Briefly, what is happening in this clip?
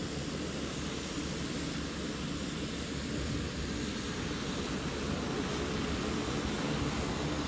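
Pilatus PC-12 single-engine turboprop taxiing at low power: the steady whine of its turbine over the hum of the turning propeller.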